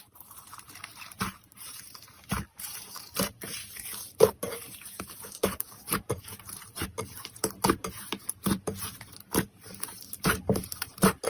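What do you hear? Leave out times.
Slime being kneaded and pressed by hand, making scattered wet clicks and pops.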